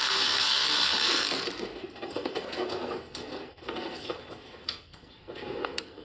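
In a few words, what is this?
power ratchet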